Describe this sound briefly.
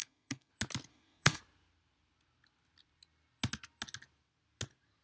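Typing on a computer keyboard.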